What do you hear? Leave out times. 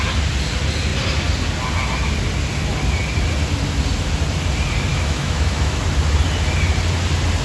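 Outdoor background: a steady low rumble.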